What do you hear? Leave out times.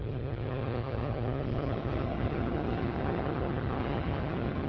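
Jet engines of a Boeing 777-300ER (GE90-115B turbofans) running loud at takeoff power.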